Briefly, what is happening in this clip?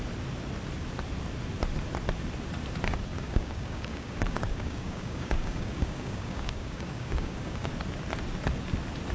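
Heavy rain falling steadily, with many individual drops striking sharply through the steady hiss.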